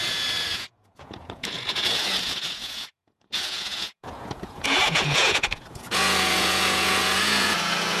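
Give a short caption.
Short workshop clips broken by abrupt cuts. A drill drives screws through an aluminium strip into wood in bursts.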